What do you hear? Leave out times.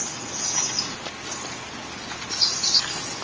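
Forest insects buzzing in waves, with occasional bird chirps.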